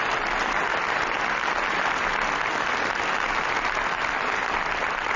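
Theatre audience applauding, dense steady clapping from many hands.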